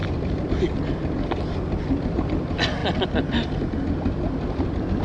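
Steady wind rumble on the microphone and sea noise around a small inflatable boat, with a few faint clicks and a short run of rapid clicking about two and a half seconds in.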